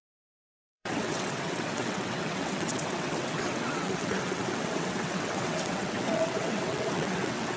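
Silence for about a second, then a steady rush of running water from a mountain stream.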